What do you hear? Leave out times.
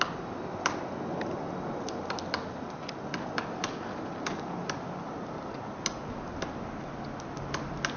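Pileated woodpecker pecking and chiselling into a dead trunk.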